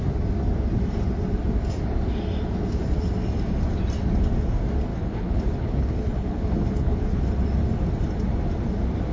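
A coach bus driving at speed on a highway, heard from inside the cabin: a steady low rumble of engine and tyre noise.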